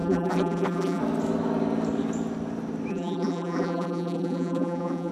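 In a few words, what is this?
outdoor ambience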